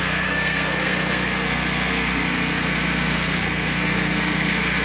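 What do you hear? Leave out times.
Turbosawmill swingblade portable sawmill running, its engine droning steadily with the circular blade spinning.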